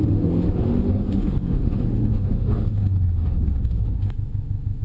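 Subaru Impreza STI RA's turbocharged flat-four engine, heard from inside the cabin, falling in pitch as the car slows for a stop. It settles into an evenly pulsing idle from about four seconds in.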